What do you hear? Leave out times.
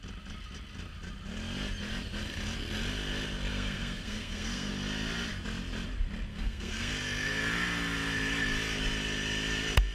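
Can-Am Renegade XMR 1000 ATV's V-twin engine, heard from the rider's seat, revving up and down as the quad is ridden through snow.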